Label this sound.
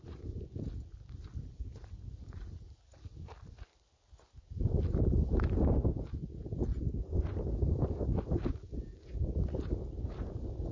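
footsteps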